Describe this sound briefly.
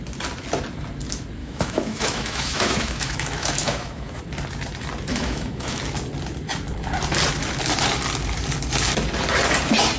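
Cardboard box and paper packaging rustling and crinkling as they are handled, in short irregular rustles.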